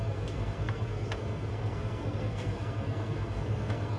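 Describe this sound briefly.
Steady low hum of kitchen machinery, with a few light clicks and knocks as a knife trims lamb loin on a plastic cutting board.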